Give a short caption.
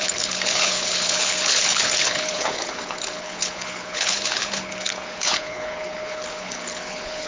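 Shark upright vacuum cleaner running on carpet with a steady motor whine. Several bursts of rattling clatter come as the brushroll sucks up beads, sequins and grit.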